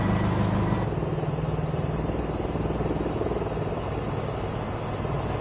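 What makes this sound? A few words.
truck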